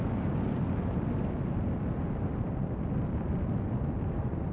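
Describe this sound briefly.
Loud, steady wind rush over the microphone of a camera carried in paraglider flight, heavy and rumbling in the low end.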